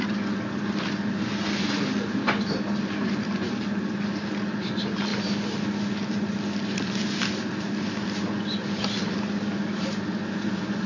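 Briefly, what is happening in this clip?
A steady low hum with a hiss over it, from an unseen motor or fan. Scattered short rustles and clicks come from wet collard green leaves being handled.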